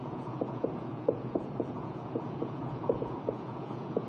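Marker pen writing on a whiteboard: a string of short, irregular squeaks from the pen strokes, over a low steady hum.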